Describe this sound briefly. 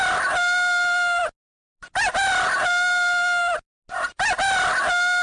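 Rooster crowing.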